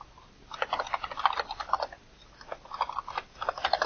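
Typing on a computer keyboard: two quick runs of keystrokes, each about a second and a half long, with a short pause between them.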